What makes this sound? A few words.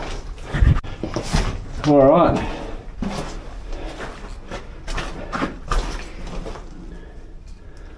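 footsteps in water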